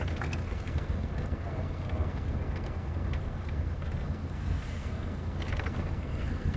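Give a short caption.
Car driving slowly over a broken, potholed road, heard from inside the cabin: a steady low rumble of engine and tyres with scattered knocks and rattles as the car jolts through the holes.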